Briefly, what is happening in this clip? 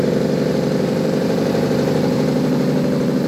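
A heavy truck's Cummins N14 diesel engine running, heard from inside the cab.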